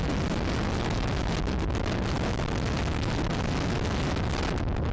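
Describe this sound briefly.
Motorcycle under way on the road: its engine runs with a steady low drone beneath heavy wind noise on the microphone.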